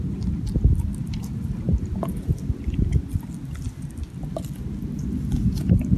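Siberian husky gnawing and chewing a raw, meaty steak bone, a run of irregular wet crunches and bites, with one louder crunch about six seconds in.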